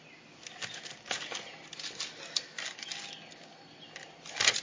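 Plastic bench scraper pressing down through soft scone dough onto a parchment-lined metal baking sheet: scattered light taps and scrapes, with one louder, brief scrape near the end.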